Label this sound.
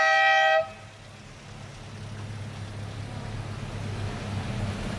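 car horn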